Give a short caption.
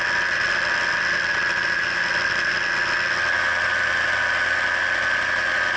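Paramotor engine and propeller running steadily in flight: a constant engine drone with a high whine over it, holding the same pitch and level throughout.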